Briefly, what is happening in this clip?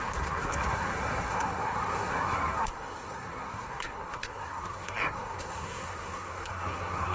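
Plastic clicks and rattles of a transmission wiring-harness connector being pushed together and its locking collar turned to seat it.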